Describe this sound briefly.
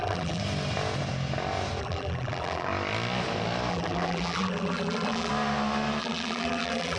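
Honda TRX400ex single-cylinder four-stroke engine of an off-road kart revving and pulling through the gears, its pitch climbing and dropping several times as the driver accelerates, shifts and backs off.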